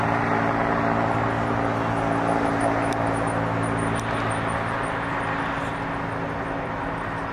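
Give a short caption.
A line of cars, SUVs and police vehicles driving past on a city street: a steady low engine hum with tyre and traffic noise.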